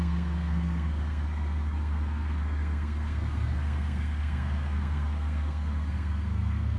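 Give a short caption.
Steady low motor hum over constant background noise.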